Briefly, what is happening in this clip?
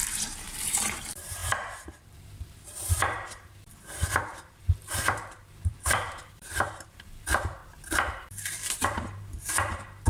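Dry farro grains poured from a bag into a bowl with a steady hiss.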